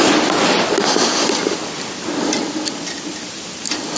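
A few faint, scattered clicks and light handling noises from a spinning rod being rigged with a soft-plastic lure.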